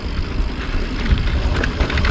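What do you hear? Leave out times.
Mountain bike riding a dirt trail: a steady low rumble of tyres and wind, with many quick clicks and rattles from the bike over the bumps.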